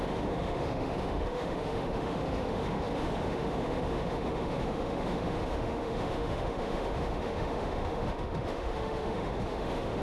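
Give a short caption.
Kenworth W900A's Detroit Diesel 12V71 two-stroke V12 pulling steadily at highway cruise, heard from above the cab between the exhaust stacks. A steady tone rides over the engine, wind and road noise.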